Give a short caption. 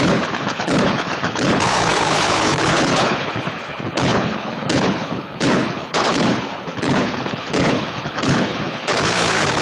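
Shipboard naval guns firing.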